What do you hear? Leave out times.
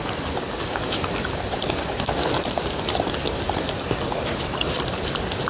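Dog eating noodles in black bean sauce from a wooden bowl: wet chewing with irregular small clicks.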